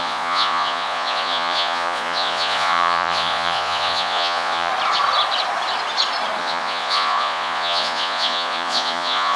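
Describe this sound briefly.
Garden birdsong: a steady stream of quick, high chirps and twitters.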